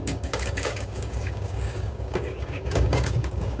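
A power supply's plug and cable being handled and plugged in: a few light clicks and knocks spread over the few seconds, over a low background rumble.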